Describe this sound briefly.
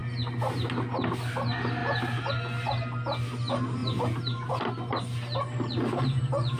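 Free-range chickens clucking.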